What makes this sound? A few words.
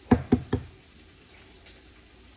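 frying pan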